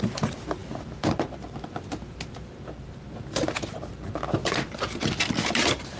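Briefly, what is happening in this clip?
Cardboard card boxes and paper being handled: scattered taps, clicks and short rustles.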